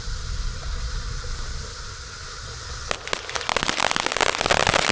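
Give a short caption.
Ground firework fountain burning: a steady hiss of sparks.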